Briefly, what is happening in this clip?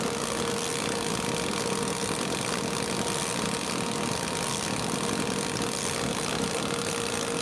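Flexographic label printing press running: a steady mechanical whirring with a constant whine, the printed web feeding over its rollers.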